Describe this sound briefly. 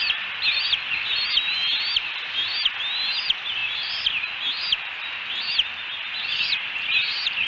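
Bald eaglet chicks peeping for food, a thin high chirp repeated over and over.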